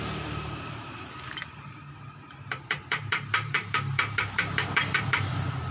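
A bushing being tapped into the pivot housing of a Yamaha Vixion's steel swing arm: a quick run of light metallic taps, about five a second, starting a little under three seconds in and stopping about two and a half seconds later, over a steady low hum.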